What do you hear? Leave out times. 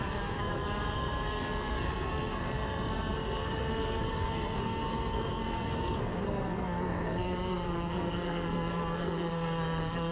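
TaG kart's 125 cc two-stroke single-cylinder engine running at high revs.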